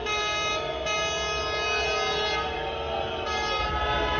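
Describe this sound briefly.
Many car horns honking together in celebration, held and overlapping tones echoing in a road tunnel.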